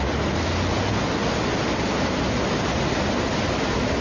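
Fast mountain stream rushing over a rocky cascade: a steady, even rush of water.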